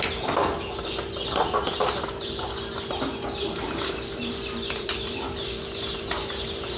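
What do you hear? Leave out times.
Gloved hands working inside a metal plug-in circuit breaker panel.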